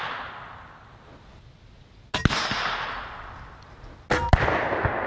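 Three sharp gunshot cracks, two to three seconds apart, each trailing off over a second or two. They come from a .22 PCP air rifle shot striking a .22 long rifle cartridge chambered in a loose revolver cylinder, setting the round off.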